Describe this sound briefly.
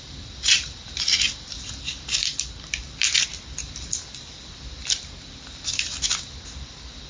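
Fingers and long nails handling a small plastic dorayaki-shaped charm, making about a dozen short, crisp, irregular clicks and crinkles.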